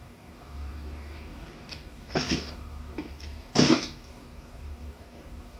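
Cats landing and scrambling on a hardwood floor while jumping at a cat toy: two loud thumps about two and three and a half seconds in, with a few lighter taps between.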